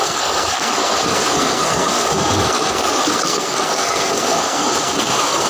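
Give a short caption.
Shallow seawater washing and gurgling around rocks and a concrete wall at the shoreline: a steady, splashy wash with no distinct breaks.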